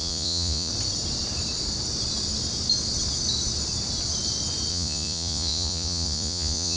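Night-time rainforest insect chorus: a steady, high-pitched drone that holds unchanged throughout.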